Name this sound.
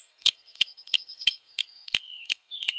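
guinea pig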